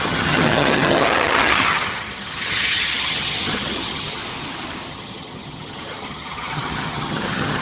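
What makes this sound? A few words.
sea waves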